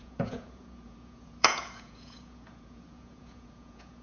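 Metal spoon working water putty into a hole in a door. A soft thump comes about half a second in, then a sharp click of the spoon against the door, the loudest sound, at about a second and a half, followed by a few faint scraping ticks.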